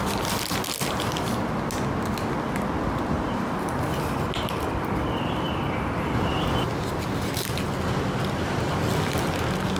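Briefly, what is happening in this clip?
Paper food wrapper and plastic bag crinkling and rustling as they are handled, in a few short bursts over a faint steady background.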